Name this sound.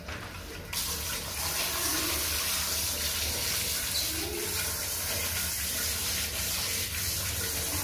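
running water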